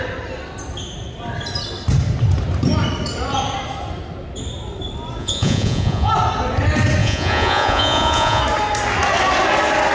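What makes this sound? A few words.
volleyball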